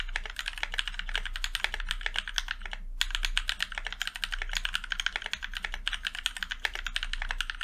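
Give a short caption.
Fast, continuous typing on a KBD67 gasket-mounted mechanical keyboard with NovelKeys Cream linear switches and Tai-Hao ABS keycaps: a rapid, even clatter of keystrokes with a few short pauses.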